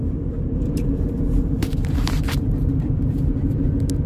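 Steady road and engine rumble inside a car cabin while driving, with a constant low hum, and a few faint short clicks about two seconds in.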